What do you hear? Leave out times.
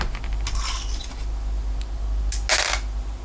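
Small plastic-and-metal clicks and light scraping as a SIM card and a microSD card are prised out of a phone's SIM tray with fingernails. There are a few separate ticks.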